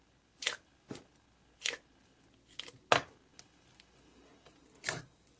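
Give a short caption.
Thick, glossy slime being poked, pressed and stretched by fingers, giving a string of sharp bubble pops and sticky clicks at irregular intervals.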